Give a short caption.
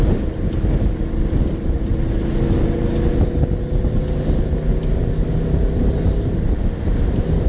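A 3000 W 48 V electric bike's motor whining as it rides along, its pitch climbing slowly as speed builds, over steady wind and road rumble.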